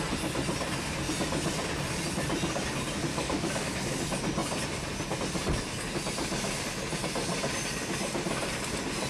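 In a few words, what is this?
freight train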